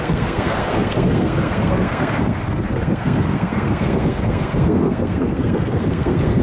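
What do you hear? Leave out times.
Wind buffeting the microphone at the edge of shallow sea water, a loud, gusty rumble.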